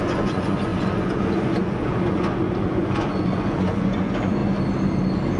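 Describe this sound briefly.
Heavy tracked hydraulic excavators working a building demolition: a steady, loud diesel drone with occasional knocks. The sound changes a few times as the shots cut.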